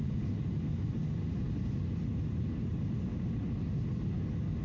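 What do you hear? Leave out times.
Cabin noise inside a Boeing 737 MAX on landing approach: a steady low rumble of the engines and air rushing past the fuselage, with faint steady tones above it.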